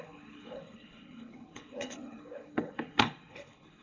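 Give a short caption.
Small metallic clicks and clinks from working a laptop hard drive's metal caddy with a screwdriver, as screws and the caddy rail are handled and set down.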